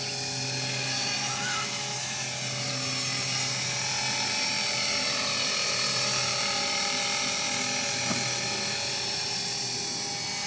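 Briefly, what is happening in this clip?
Esky CPX electric radio-controlled helicopter in flight: a steady whine of motor and spinning rotor, shifting slightly in pitch and loudness as it manoeuvres.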